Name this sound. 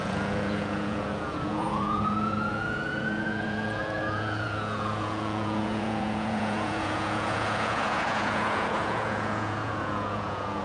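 siren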